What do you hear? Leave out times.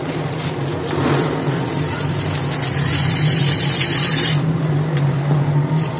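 Dry, dusty cement pieces being rubbed, crumbled and snapped, sped up to double speed. The sound comes as scratchy, hissing rubs in several swells.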